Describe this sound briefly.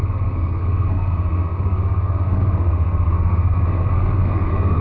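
Honda NC750X DCT motorcycle's parallel-twin engine running at a steady cruise of about 67 km/h, blended with steady wind and road noise.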